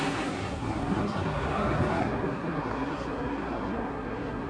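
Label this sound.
train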